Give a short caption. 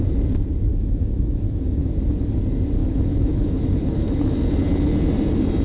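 Boeing 737-800's twin CFM56-7B turbofans at takeoff thrust, heard inside the cabin: a loud, steady low rumble through the takeoff roll and lift-off.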